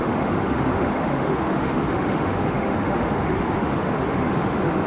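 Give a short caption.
Steady cabin noise of a Boeing 787-8 airliner in flight: an even rush of airflow and engine noise.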